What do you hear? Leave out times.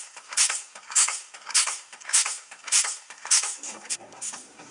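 Ayase Seiki AS-2D3 two-die, three-blow cold header running.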